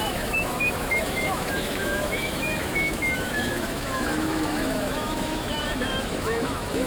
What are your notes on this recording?
Water recording made during World Listening Day.